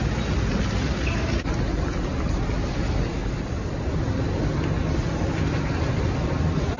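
Steady mechanical din of a large industrial kitchen: extractor hoods and motor-driven kettle stirrers running, heaviest in the low rumble, with brief breaks where the shots change about one and a half seconds in and near the end.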